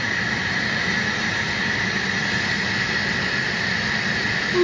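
A steady rushing hiss, and near the end a steam locomotive's whistle gives one loud, clear pitched blast that trails off.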